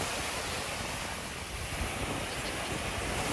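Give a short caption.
Small surf breaking and washing up a sandy beach, the wash swelling and fading several times, with wind buffeting the microphone.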